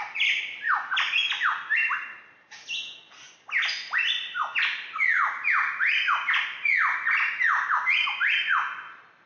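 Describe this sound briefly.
Superb lyrebird singing.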